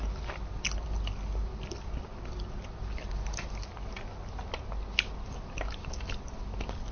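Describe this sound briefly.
Close-miked chewing and wet mouth sounds of a person eating rice and squid adobo by hand, with many short clicks and smacks scattered throughout.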